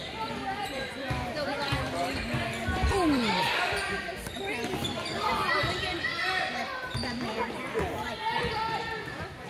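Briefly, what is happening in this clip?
A basketball being dribbled and bounced on a gym court during a game, mixed with players' and spectators' voices in the hall.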